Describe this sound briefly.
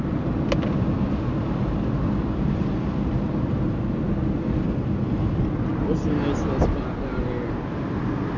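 Steady road and engine noise inside the cabin of a car cruising at highway speed.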